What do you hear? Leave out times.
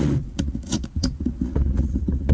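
Hands pressing and rubbing a plastic number plate against a table: an irregular run of clicks and taps.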